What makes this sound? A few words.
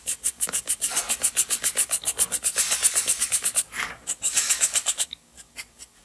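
pencil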